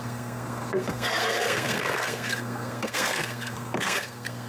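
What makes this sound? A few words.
shovel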